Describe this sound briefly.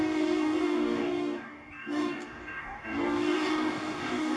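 N&W Class J 611 steam locomotive's steam whistle blowing over a loud hiss of steam as the engine arrives. First come a few short blasts.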